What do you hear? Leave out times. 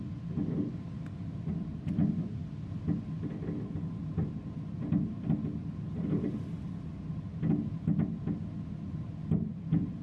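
Fireworks bursting.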